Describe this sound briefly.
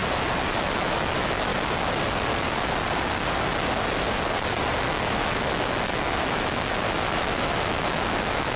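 Loud, steady rush of wind and road noise on the microphone of a camera riding on a Honda Deauville NT650V motorcycle at motorway speed, an even hiss with no engine note picked out.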